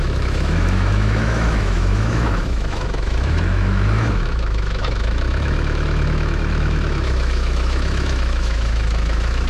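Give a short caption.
A motor vehicle's engine running while driving, its pitch rising and falling with changing revs over a steady haze of running noise. The sound starts and cuts off abruptly.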